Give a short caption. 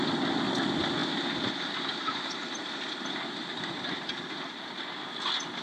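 Fendt 720 tractor's engine running under load as it pulls a five-furrow Kverneland reversible plough through the soil: a steady, continuous drone.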